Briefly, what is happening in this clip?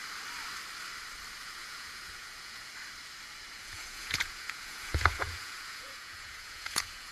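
Whitewater rapids rushing around a kayak.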